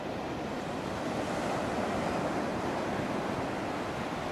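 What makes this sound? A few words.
surf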